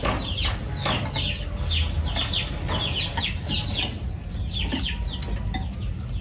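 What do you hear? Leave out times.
Chickens clucking, with many short, high, falling chirps, and now and then a light clink of chopsticks or bowls.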